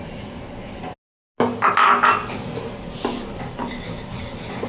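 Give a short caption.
A fork beating thick batter in a bowl: steady scraping and stirring, with irregular sharp clinks of the fork against the bowl.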